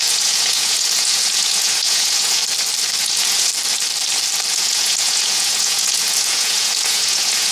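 Chopped tomatoes and onions sizzling steadily in hot ghee in a wok, with scattered small pops and crackles and one sharper pop a little over one and a half seconds in.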